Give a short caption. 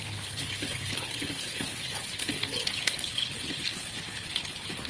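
Sliced shallots and garlic sizzling in hot oil in a nonstick wok.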